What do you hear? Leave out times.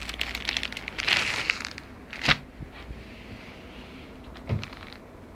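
Clear plastic garment wrapping crinkling and crackling as it is handled.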